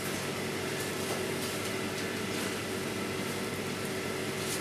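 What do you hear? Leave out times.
Steady hum and hiss of a commercial kitchen running.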